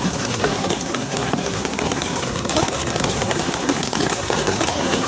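Steady rain falling on a wide open courtyard with a wet tiled floor: an even hiss with a dense patter of drops.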